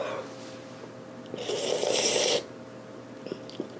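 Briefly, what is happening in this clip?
A person blowing out hard through pursed lips, three breathy exhales, each louder than the last.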